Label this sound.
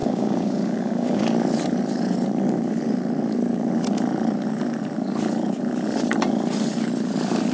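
cat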